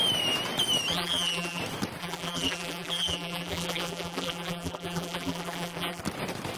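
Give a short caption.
Fireworks display crackling and popping continuously.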